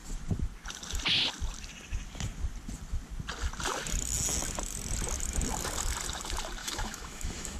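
Spinning reel being wound in on a lure retrieve, under a constant low rumble of wind and handling noise on the body-worn microphone. A short, loud rustle comes about a second in.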